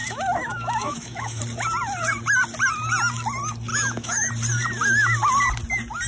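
Several very young puppies whining together: many short, high-pitched calls that rise and fall, overlapping one after another.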